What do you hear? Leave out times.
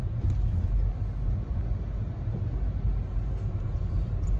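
Steady low rumble of a car on the move, heard from inside the cabin: road and engine noise.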